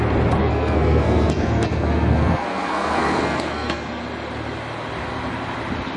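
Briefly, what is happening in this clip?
Kashima Rinkai Railway diesel railcar running past and pulling away down the track, its engine drone and wheel noise building to a peak.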